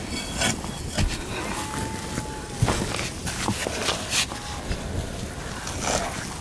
Laurie's peat bank, between Blackton and Hestinsetter, Shetland Islands, UK - Ingrid cutting peat from Laurie's peat bank
All over Shetland people still have peat cutting rights. If you look at the satellite image of this landscape, you can see dark lines running off the track; these are strips of land which have been cut back to reveal the young coal beneath. This is annually harvested in small quantities and used as a domestic fuel to heat the home throughout winter. There are many historic images of Shetland women walking with large keshies on their backs, filled with cut peats, and knitting as they walk; I was interested in listening to the labour associated with the peat harvest, and Laurie's mother, Ingrid, kindly agreed to cut some peat for me so I could hear how this work sounds. This is the wrong time of year to cut peat, as the ground is dry. Normally the work is done in May, when the winter rains have wet the earth through, and when the birds are very much noisier than they are here in this recording!
1 August 2013, ~15:00